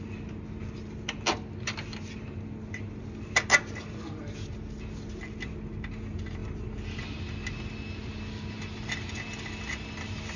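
Metal clinks and knocks from handling the starter-motor cables and fittings under a truck, the loudest a pair of knocks about three and a half seconds in, over a steady low hum. A steady hiss builds in about halfway through.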